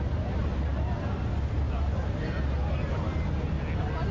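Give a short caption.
Steady, loud low rumble of a tour boat under way near the falls, with passengers' indistinct chatter over it.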